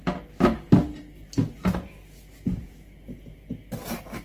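Kitchen knife cutting through a red bell pepper and knocking on a plastic cutting board: a run of sharp chops, about six strong ones in the first three seconds, then a few lighter taps.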